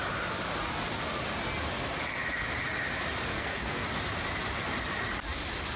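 Steady rushing outdoor noise with faint high tones over it, changing abruptly about five seconds in.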